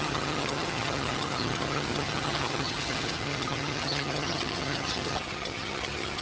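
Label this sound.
vehicle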